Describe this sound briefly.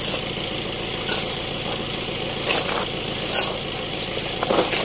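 Loose oil palm fruitlets being scraped up from the ground with plastic scoops and dropped into woven baskets: irregular scrapes and clatters over a steady low engine hum.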